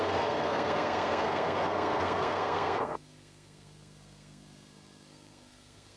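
Steady rush of engine and airflow noise on the flight deck of a Boeing E-3D Sentry. It cuts off suddenly about halfway through, leaving a faint steady hum.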